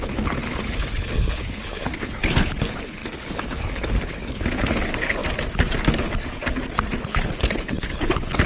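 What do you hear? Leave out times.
Mountain bike clattering down a rocky trail: irregular metallic clinks and knocks from the chain and frame as the tyres hit rocks, over a steady low rumble.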